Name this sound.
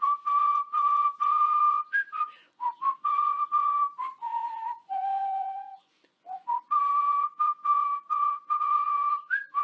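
whistling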